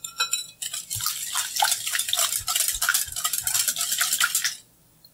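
Wire whisk beating an egg-and-milk batter in a glass bowl: a few taps at first, then quick, even whisking strokes for about four seconds, stopping about a second before the end.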